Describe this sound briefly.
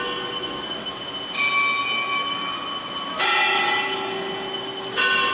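Church altar bells rung at the consecration of the Mass, signalling the elevation of the host.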